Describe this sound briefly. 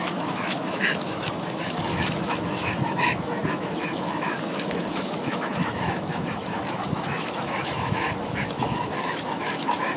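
A dog whining on and off, over many short footsteps on brick paving.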